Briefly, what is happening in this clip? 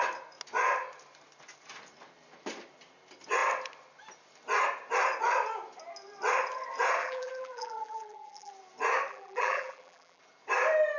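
Bull terrier puppies yelping and whining: runs of short, high yelps.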